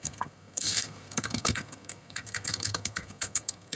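Computer keyboard being typed on: quick runs of faint key clicks with short pauses between them, as commands are typed and entered.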